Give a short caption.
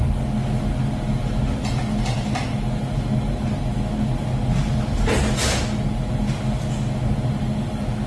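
Steady electrical hum of a COF bonding machine, with a few short clicks and scrapes as parts and tools are handled at it.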